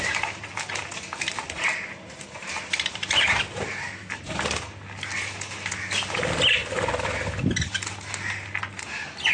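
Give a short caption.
Several budgerigars around a tub of wheat: wing flaps as birds flutter in and land, scattered short chirps and chatter, and light clicking as they peck at the grain, over a steady low hum.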